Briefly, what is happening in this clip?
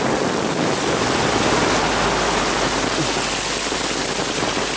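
Heavy downpour of rain, a steady hiss of hard rainfall.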